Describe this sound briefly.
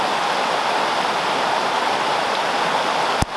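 Steady rush of a fast, shallow creek running over rocks and riffles.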